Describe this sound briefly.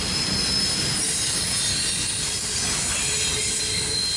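Double-stack container cars of a CSX intermodal freight train rolling past, with a steady rumble of wheels on rail. High-pitched wheel squeal comes and goes throughout.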